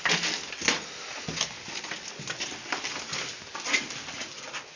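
Footsteps at walking pace, a step about every half second.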